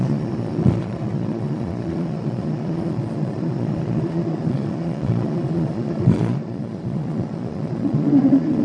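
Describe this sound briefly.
Jet cabin noise as the airliner rolls on the ground after landing: engines running and the wheels rumbling on the pavement.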